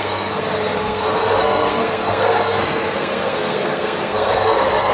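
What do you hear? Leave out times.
A sharp knock and a few light clicks.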